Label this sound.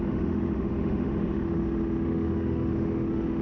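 ferry engine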